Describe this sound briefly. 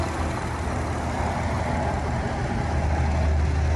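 Hood latch of a 2010 Acura MDX being opened.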